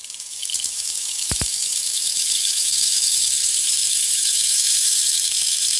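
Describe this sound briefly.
Rushing water, a hiss mostly in the upper range, fading in from silence and growing steadily louder.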